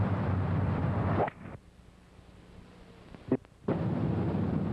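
Wind buffeting an outdoor microphone, a heavy low rumble that cuts off abruptly about one and a half seconds in to a quieter hiss with a faint hum. A sharp click comes about three and a half seconds in, and the wind rumble starts again about a second later.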